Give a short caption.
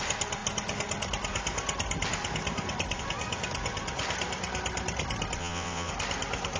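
Wooden fishing boat's engine running steadily under way, with a rapid, even chugging.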